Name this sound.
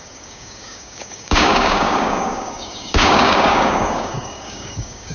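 gunshot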